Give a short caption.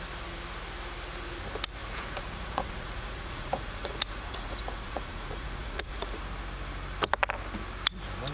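Hand-squeezed PVC pipe cutter working through PVC pipe.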